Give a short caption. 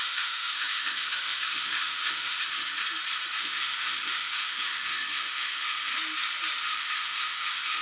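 Class 08 diesel shunter running, a steady mechanical noise with a fast, even clatter.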